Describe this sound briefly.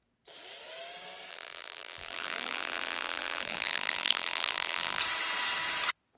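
Cordless drill spinning up and boring a hole lengthwise through a small wooden block.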